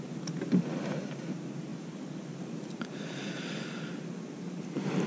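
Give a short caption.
A man breathing close to the microphone.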